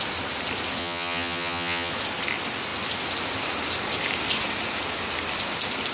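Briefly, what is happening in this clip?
Steady rain falling on pavement and surfaces.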